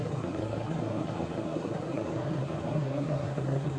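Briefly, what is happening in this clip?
A 2006 Kawasaki Ninja 250's parallel-twin engine running through a Muzzy exhaust with pod air filters, under way.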